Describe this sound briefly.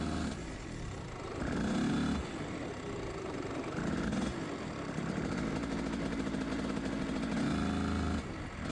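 Rotax junior kart's 125cc two-stroke engine idling and being blipped, its revs rising and falling several times.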